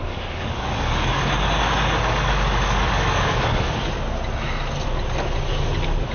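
Semi truck's diesel engine running at low speed inside the cab while the tractor-trailer backs slowly, a steady low rumble. A broad rushing noise swells about one and a half seconds in and fades again by about four.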